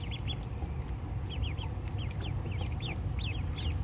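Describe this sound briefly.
Ducklings peeping.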